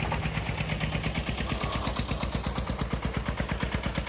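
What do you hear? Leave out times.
Sand-laden công nông three-wheeled farm truck's diesel engine running under load with a fast, even knocking beat.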